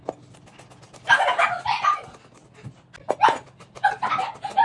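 A dog barking and whining in two bouts, about a second in and again from about three seconds in. A chef's knife taps a few times on a plastic cutting board as garlic is chopped.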